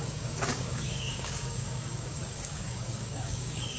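Outdoor background ambience: a steady low rumble with a constant thin high-pitched whine, a single sharp click under a second in, and two short high chirps.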